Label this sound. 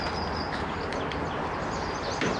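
breaker bar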